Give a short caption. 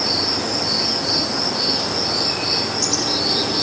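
Cricket chirping in a steady, even, high-pitched pulse throughout.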